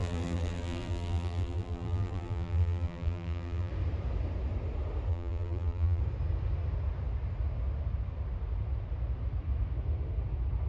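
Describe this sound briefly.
Twin-engine jet airliner passing low overhead on final approach, engines running with a deep rumble and a thin high whine.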